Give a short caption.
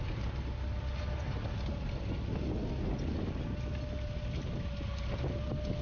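McCormick-Deering W-4 tractor's four-cylinder petrol/TVO engine running steadily under load while pulling a plough, with a steady whine over a deep rumble and wind on the microphone.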